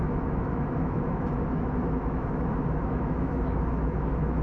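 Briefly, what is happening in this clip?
Steady cabin noise inside an Airbus A321neo in flight at high altitude: a constant rush of airflow and engine drone with several steady low hums.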